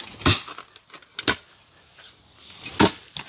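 A hoe chopping into soil and roots while digging a trench: three sharp strikes about a second and a half apart, with faint scraping of earth between them.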